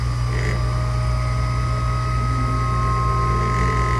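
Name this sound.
electric motor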